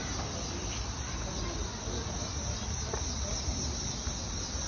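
Outdoor summer ambience: insects buzzing steadily in a high, even band, with wind rumbling on the phone's microphone underneath.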